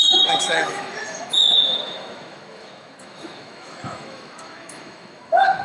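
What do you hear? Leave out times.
Voices shouting and calling out across a large, echoing hall, with short shrill blasts of a referee's whistle.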